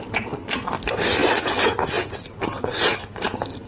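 Close-miked eating: marrow being sucked and slurped from a braised bone in several wet, hissing slurps, with sharp lip smacks and clicks between them.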